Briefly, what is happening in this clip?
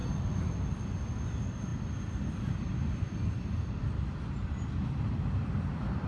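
Double-stack intermodal freight cars rolling past with a steady rumble of wheels on rail.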